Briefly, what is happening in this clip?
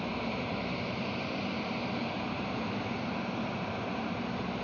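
Front-loading garbage truck's diesel engine revving to power the hydraulic arms as they lift a dumpster up over the cab to tip it into the hopper.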